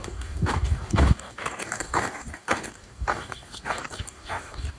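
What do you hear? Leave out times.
Footsteps of a person walking at a steady pace on a sandy dirt trail, with a few low rumbles between them.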